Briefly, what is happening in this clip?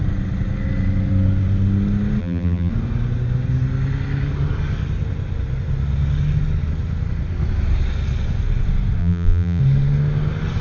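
Motorcycle engines accelerating through the gears on a wet road, the pitch rising in repeated runs over heavy wind noise on the microphone.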